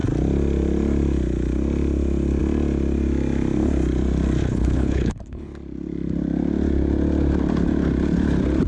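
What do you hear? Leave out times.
Dirt bike engine running under load as it is ridden over a rutted trail.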